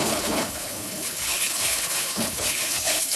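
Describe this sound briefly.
A jet of water spraying against a tiled outside wall and splashing down, washing off sandstorm dust: a steady rushing spatter.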